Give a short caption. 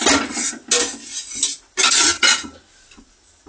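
Steel kitchen utensils clinking and clattering as bowls, lids and spoons are handled, in several short bursts with pauses between them.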